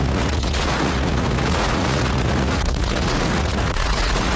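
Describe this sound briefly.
Loud, steady wind rush buffeting the microphone of a camera riding on a high-power rocket in flight, so loud that the recording sits at full level throughout.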